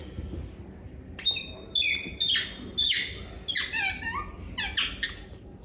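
Rose-ringed (Indian ringneck) parakeet chattering: a quick run of about eight short, high chirps with fast pitch sweeps, starting about one and a half seconds in.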